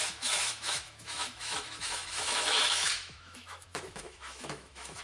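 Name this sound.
drill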